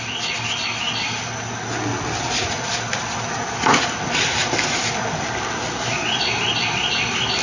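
Hands working a nylon dog collar and rivet, with soft rustling and handling noises and one sharp click about three and a half seconds in. Faint high chirping trills in the background, once at the start and again near the end.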